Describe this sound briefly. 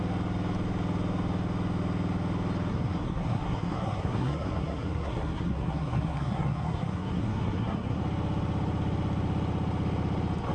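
Motorcycle engine running under way, its pitch changing as the throttle and gears change.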